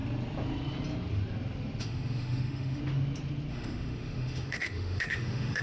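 A steady low rumble, with three short, sharp knocks about half a second apart near the end.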